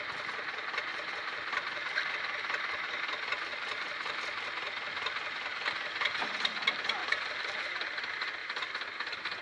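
Diesel farm tractor engine running steadily while the tractor sits bogged down in deep paddy-field mud.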